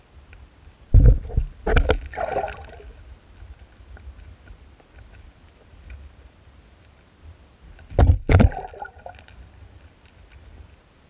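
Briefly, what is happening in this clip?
Shallow stream water heard through an underwater camera housing: a steady low rumble with gurgling.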